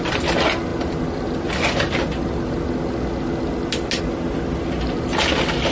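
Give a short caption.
Short, sparse rustles and scrapes of crisp fried egg rolls being turned by hand in a wire-mesh strainer.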